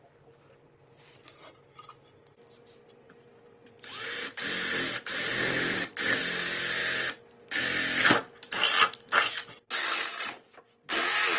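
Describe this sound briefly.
Jigsaw cutting a circular hole in a plywood disc.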